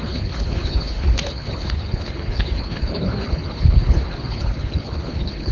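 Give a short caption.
Crickets chirping in a steady, high, continuous trill, over a low rumble on the microphone.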